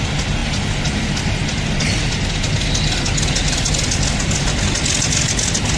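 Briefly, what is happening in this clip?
Intercity passenger train's coaches rolling along the track.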